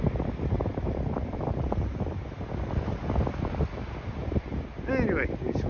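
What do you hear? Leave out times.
Wind buffeting the microphone: a loud, steady, gusty rumble.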